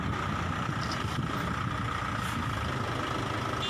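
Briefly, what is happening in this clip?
Mobile crane's diesel engine running steadily under load, with a steady high whine over it, as the crane hoists an overturned lorry back onto its wheels.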